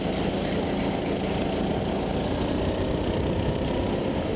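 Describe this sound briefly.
Racing go-kart's small engine running at speed under the driver, its pitch falling as he lifts for the corners and climbing again on the throttle out of them, over a constant low rumble.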